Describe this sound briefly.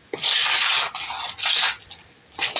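A utensil stirring and scraping thick lightweight spackle, tinted with pink craft paint, in a plastic tub: irregular rasping strokes with short pauses between them.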